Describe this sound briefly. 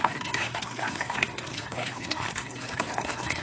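Water trickling and dripping steadily in a terrarium's water feature, running off driftwood and rock into a shallow pool, with a steady low hum underneath.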